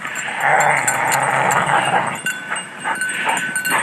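A dog panting and pushing through deep snow as it runs back with a frisbee: a rough, steady hiss for the first couple of seconds, then short irregular scuffs.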